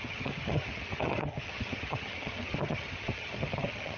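Handling noise from over-ear headphones being held and turned in the hand: irregular clicks and knocks over a steady hiss.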